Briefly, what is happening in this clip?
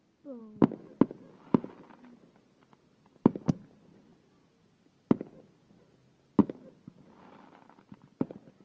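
Fireworks going off in an irregular series of sharp bangs, sometimes several in quick succession.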